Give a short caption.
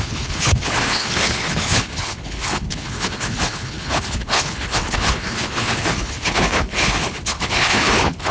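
Paper towel rustling and rubbing over a carved black walnut handle as a finish from a tin is wiped on, in irregular scrubbing strokes with brief pauses.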